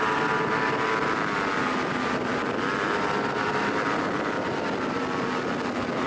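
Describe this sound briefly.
Christy 6146 FC hovercraft's engine and caged propeller running hard.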